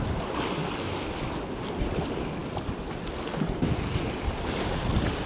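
Wind buffeting the microphone over small waves washing against the rocks below.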